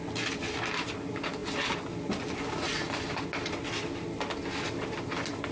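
Clear plastic bags of model kit parts crinkling and rustling as they are handled, in irregular crackles, over a faint steady hum.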